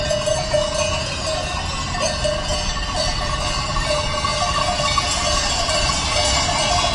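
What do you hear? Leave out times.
Bells clanking and ringing steadily, with many overlapping tones.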